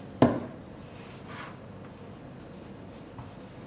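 A single sharp knock about half a second in, with a short ring, as a pepper mill is set down on the countertop. Then a low steady room hum with a faint rustle.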